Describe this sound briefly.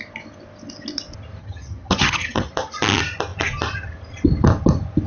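Mother cat chewing and eating the afterbirth just after delivering a kitten.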